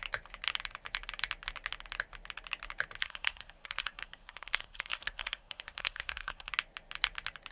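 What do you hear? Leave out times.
Fast, continuous typing on a Wuque Studio Freya Ultra custom mechanical keyboard: factory-lubed Kaocera Cupid linear switches under GMK Tenshi ABS keycaps, in a spring- and gasket-mounted case with an aluminium outer and polycarbonate inner plate.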